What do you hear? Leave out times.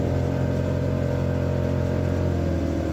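Off-road vehicle engine running steadily.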